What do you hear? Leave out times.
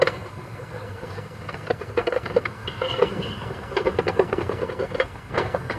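Clicks, knocks and rubbing of an induction cooktop's plastic housing as it is turned over and handled on a bench by hand, with a steady low hum underneath.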